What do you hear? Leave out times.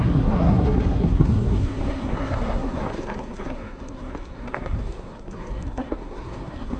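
Wind buffeting the camera microphone while a mountain bike runs fast over a rough trail, tyres rumbling with constant rattles and knocks.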